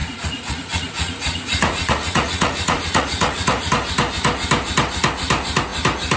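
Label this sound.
power hammer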